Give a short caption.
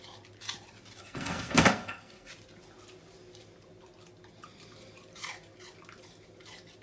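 Norwegian Buhund chewing and crunching a small piece of food, picked up from and dropped onto a tile floor: a run of short, irregular crunching clicks.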